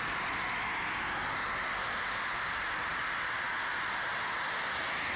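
Steady hiss of road traffic, with no distinct calls or knocks standing out.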